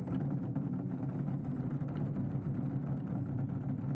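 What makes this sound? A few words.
taiko drum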